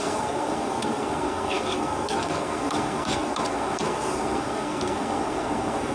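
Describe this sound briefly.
Steel ladle clinking and knocking against an aluminium wok while stir-frying beef and pickled mustard greens, over a steady rushing frying noise.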